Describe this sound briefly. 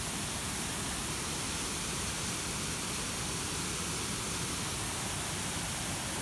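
Waterfall rushing steadily: a large volume of brown river water pouring over wide, stepped rock ledges.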